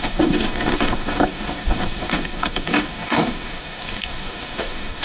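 A screwdriver backs out a Phillips screw from a plastic turn-signal housing: a run of small clicks and ticks, with one sharper click about three seconds in.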